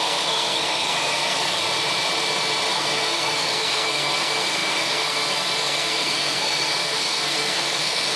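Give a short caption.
Airbus A320's twin IAE V2500 turbofan engines running at idle while the airliner taxis in to the gate: a steady loud rushing noise with a high whine whose pitch drifts slightly.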